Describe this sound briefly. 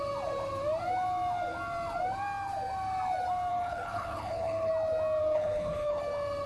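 Sirens of a 2002 Pierce Lance heavy rescue truck, heard from inside its cab while it responds to a call.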